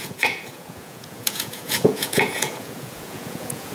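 Kitchen knife slicing a cored apple into thick rounds, with a few sharp knocks as the blade goes through and strikes the wooden cutting board.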